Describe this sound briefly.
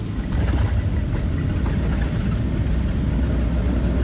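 Cabin sound of a Boeing 737-700 landing.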